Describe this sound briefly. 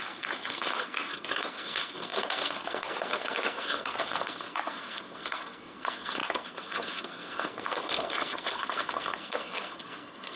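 A sheet of origami paper being folded and creased by hand.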